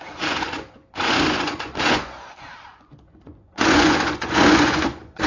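Half-inch Chicago Electric impact wrench hammering the mower's blade bolt tight in four short bursts, with a pause in the middle.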